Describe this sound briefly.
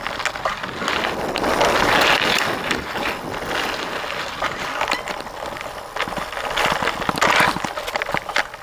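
Mountain bike descending a dirt trail: tyres rolling and crunching over dirt, stones and dry leaves, with frequent clatter and knocks from the bike over bumps and a few louder surges.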